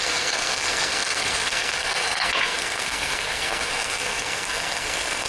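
Chicken pieces sizzling in a hot nonstick frying pan, a steady frying hiss, with one brief sharp clink about halfway through.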